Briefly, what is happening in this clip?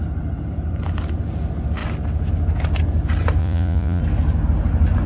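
Footsteps crunching through dry grass and weeds, with scattered light crackles and scrapes, over a steady low rumble.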